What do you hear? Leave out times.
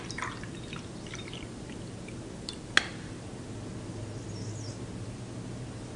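A few light taps and clicks.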